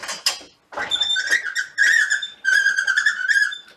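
Sliding lecture-hall whiteboard panel being pulled down on its runners, giving a high squeal with a fast rattle through it from about a second in until just before the end.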